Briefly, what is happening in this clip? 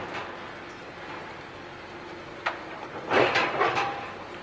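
Demolition excavator's engine running with a steady drone while its grab pulls at steel framework and timber debris, setting off clattering crashes of metal and rubble.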